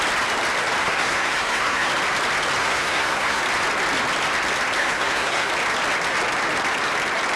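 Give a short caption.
A large audience applauding as a standing welcome for a speaker. The clapping is dense and keeps up at an even level throughout.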